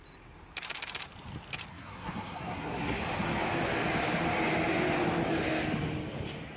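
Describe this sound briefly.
A Shinano Railway 115-series electric train passing close by.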